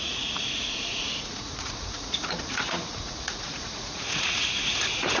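A few sharp clicks and knocks, the loudest a quick cluster near the end, as someone climbs up into a truck cab. A high hiss comes and goes underneath.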